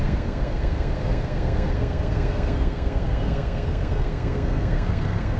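Yamaha YZF-R7's 689 cc parallel-twin engine running while the motorcycle is ridden at a steady pace, with an uneven wind rumble on the microphone.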